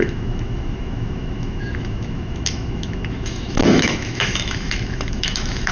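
Cap popping off a tightly twisted thin plastic water bottle: one sharp, loud pop about three and a half seconds in as the compressed air inside escapes all at once. A few small crinkles of the plastic come just before and after it.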